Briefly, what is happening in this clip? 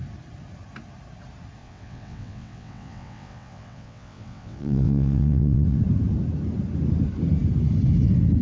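Thunder from a cloud-to-ground lightning strike.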